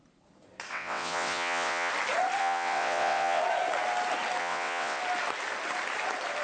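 Audience applause breaking out suddenly about half a second in and continuing steadily.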